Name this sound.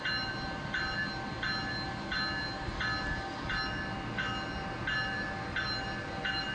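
locomotive bell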